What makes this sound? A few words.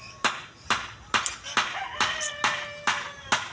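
chewing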